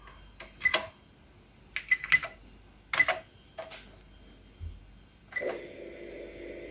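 Keystrokes on a Juku E5101 computer keyboard: a string of separate clicks, some in quick pairs, as a short command is typed. A steady hum starts near the end.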